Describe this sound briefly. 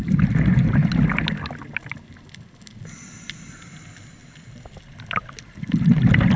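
Scuba diver breathing through a regulator, heard underwater.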